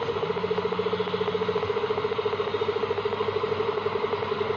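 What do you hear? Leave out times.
Recorded whale call.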